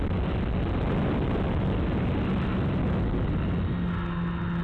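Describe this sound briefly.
A radio-controlled FPV model plane's motor and propeller running steadily with heavy wind rush, picked up loud and close by the camera on board.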